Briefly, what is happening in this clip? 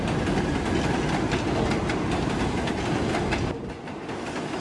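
New York City subway train running by with a steady rumble and wheel clatter. A whine rises, holds high.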